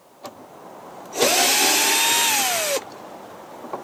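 Metabo cordless drill-driver backing a screw out of a metal door latch, running in one burst of about a second and a half. Its motor whine rises quickly, holds, then falls as it stops.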